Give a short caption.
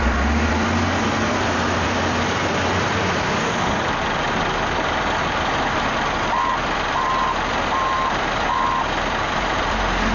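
A CAT 928G wheel loader's diesel engine working hard as it backs up and raises its bucket.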